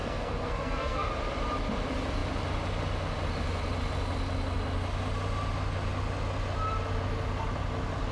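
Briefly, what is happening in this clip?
Heavy diesel machinery running steadily with an even, deep drone as a log loader lifts logs onto a log truck.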